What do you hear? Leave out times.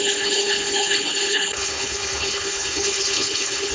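CNC lathe cutting steel under flood coolant: a steady machine whine with a couple of held tones over a dense hiss of cutting and coolant.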